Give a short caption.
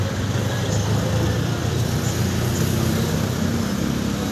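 Steady low rumble of motor vehicle engines and traffic.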